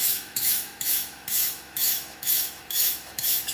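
Hand-held steel wire brush scrubbing back and forth over the weld bead of an oxy-acetylene gas-welded butt-joint plate, a rasping stroke about twice a second. The joint is being cleaned after welding, before its bead and penetration are inspected.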